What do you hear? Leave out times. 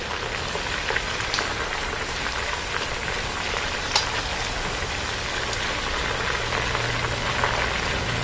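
Chicken pieces frying in hot oil in a cast iron skillet: a continuous crackling sizzle that swells and dips in loudness.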